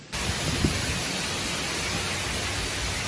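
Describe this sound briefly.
Heavy rain pouring steadily in a storm.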